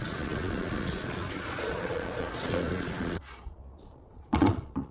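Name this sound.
water tap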